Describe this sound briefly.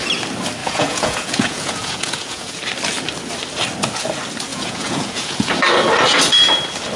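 Angus cows and calves moving about in a steel-panel cattle yard.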